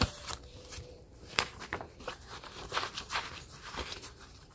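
Paper banknotes rustling and crinkling in short, irregular bursts as a stack of bills is pulled from a budget-binder pocket and flipped through by hand.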